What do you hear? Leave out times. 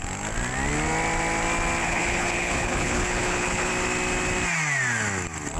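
Robin 253 brush cutter's small two-stroke engine on a test run.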